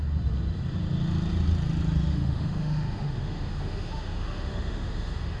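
Engine rumble of a small delivery truck and a passing motorbike, over steady street traffic noise; it swells briefly about one and a half seconds in.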